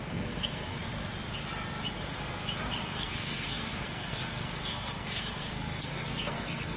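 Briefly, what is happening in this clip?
Roadside traffic ambience: a steady low rumble.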